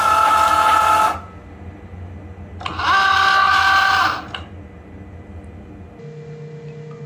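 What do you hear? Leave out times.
Cricut Joy cutting machine's small motors whirring as it draws in the loaded sheet of smart vinyl.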